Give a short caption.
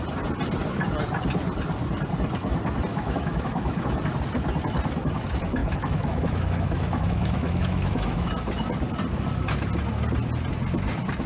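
Small steam traction engine driving slowly past, a dense rapid clatter of its working motion and steel-rimmed wheels on the road.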